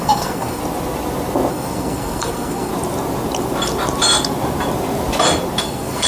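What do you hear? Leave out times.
Steady restaurant background noise with a scatter of short clinks and knocks of dishes and glassware.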